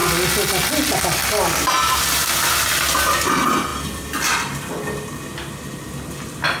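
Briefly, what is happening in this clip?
Chopped onions and curry leaves sizzling loudly in hot oil in a steel kadai while they are stirred with a metal spatula.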